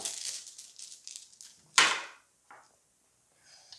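Zombie Dice dice rattling as they are handled, then one sharp knock about two seconds in, the loudest sound here.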